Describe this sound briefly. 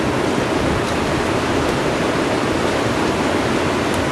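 Head of a flash flood moving down a canyon wash: a steady, loud rush of muddy water pushing a mass of logs and woody debris.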